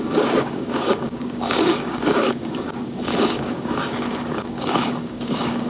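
Biting and chewing chunks of pressed cornstarch: a string of dry, crisp crunches, one after another at an uneven pace.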